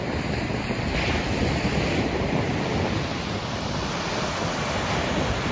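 Ocean surf breaking and washing up a sandy beach as a steady hiss, with a brighter wash about a second in. Wind rumbles on the microphone underneath.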